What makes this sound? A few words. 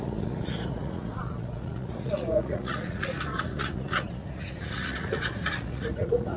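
motorbike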